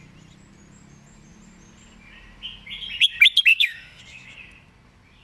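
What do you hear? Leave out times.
Red-whiskered bulbul singing.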